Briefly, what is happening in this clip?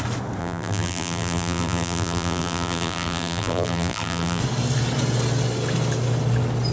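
A steady low hum with a handful of short, sharp knocks and taps scattered through it, from footsteps and a small 1/28-scale Team Associated SC28 electric RC truck being driven on a concrete driveway.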